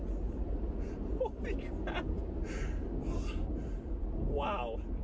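Steady low road and tyre rumble inside the cabin of a Tesla Model Y electric SUV on the move, with no engine sound. A man laughs in short bursts over it, loudest near the end.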